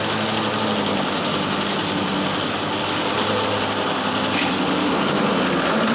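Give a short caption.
Electric motor and gearing of a G-scale model tram running, a steady whine.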